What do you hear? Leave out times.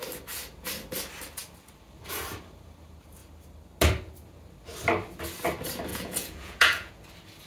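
Irregular knocks, clatters and rubbing of objects being handled.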